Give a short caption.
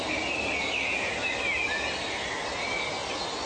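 Tropical forest ambience.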